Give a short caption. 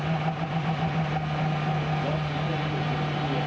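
Honda V8 IndyCar engine running flat out at a steady high pitch, heard from the car's onboard camera, with the note holding nearly constant as the car laps at speed.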